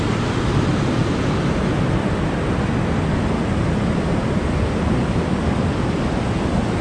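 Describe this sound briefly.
Fast river water rushing steadily over rocks and a small waterfall.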